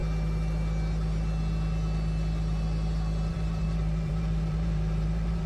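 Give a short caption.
Sewage suction truck's vacuum pump and engine running with a steady low drone, pulling mud and sewage up through the suction hose.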